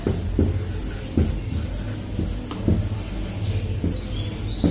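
Marker pen writing on a whiteboard: faint, irregular taps and rubbing strokes of the tip on the board.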